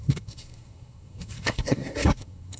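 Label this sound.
scissors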